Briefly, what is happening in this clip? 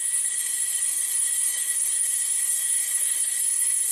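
Tool and cutter grinder running steadily, its fine-grit wheel taking very light grinding passes along the cutting edges of a milling cutter's teeth.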